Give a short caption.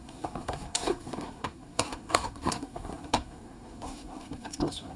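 Irregular sharp plastic clicks and knocks as the brush bar is fitted back into a Dyson DC04 upright vacuum's cleaner head and the head is handled.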